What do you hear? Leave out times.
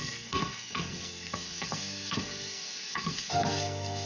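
Chopped onion and chilies sizzling in hot oil in a stainless steel pot, with a wooden spoon stirring and tapping against the pot.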